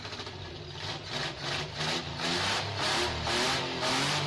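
Suzuki Multicab's F6A three-cylinder petrol engine being revved with the throttle: a string of quick blips that build into a longer, higher rev near the end. It is a check for misfire popping after a worn distributor cap was replaced.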